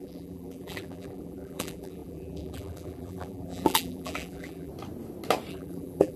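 Hard plastic parts of a computer keyboard and screwdriver set being handled: several sharp clicks and knocks a second or so apart, the loudest a quick pair about halfway through, over a low steady hum.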